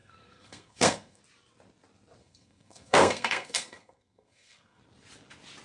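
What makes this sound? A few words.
axe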